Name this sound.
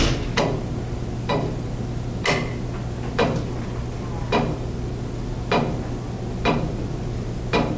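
label printer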